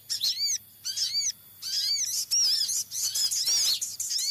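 Bird-trapping lure recording of busy kolibri ninja (sunbird) calls mixed with sogon calls: loud, rapid series of short, high, arching chirps, several a second, broken by brief pauses.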